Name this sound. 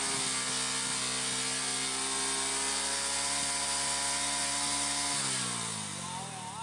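motorcycle engine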